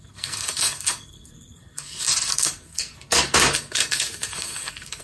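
A paper envelope and card being handled: crinkling and rustling paper in several short bursts, with a louder knock about three seconds in.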